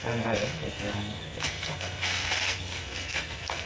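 Dry corn husks being stripped off the cobs by hand, a crackly rustle and tearing that is loudest about two seconds in, with a shorter rustle near the end. A few quiet words are spoken at the start.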